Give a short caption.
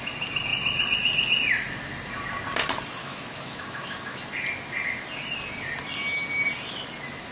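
Steady, high-pitched chorus of insects.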